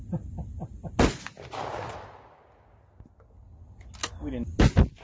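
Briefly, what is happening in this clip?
Gunshots.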